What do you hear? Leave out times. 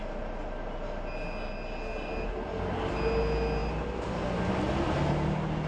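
Inside a TransJakarta articulated bus at a station stop: the engine runs at idle.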